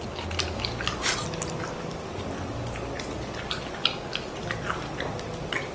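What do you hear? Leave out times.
Shiba Inu eating chunks of meat off plates: wet licking, chewing and lip-smacking, a scatter of short, irregular clicks in clusters.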